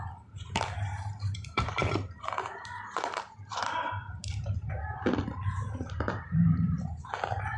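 Pieces of a fired-clay matki pot being bitten and chewed: a series of sharp cracks as shards snap between the teeth, with gritty crunching between the bites.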